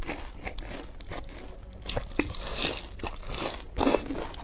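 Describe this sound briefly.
Close-miked biting and chewing of a crisp deep-fried pastry pocket filled with chives and egg: irregular crunches and crackles of the fried crust.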